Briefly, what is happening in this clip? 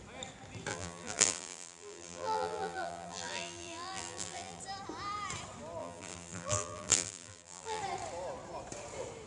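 Badminton rackets striking a target held overhead.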